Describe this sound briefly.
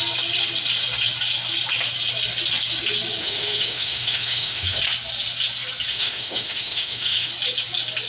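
Breaded chicken pieces deep-frying in hot oil in a wok.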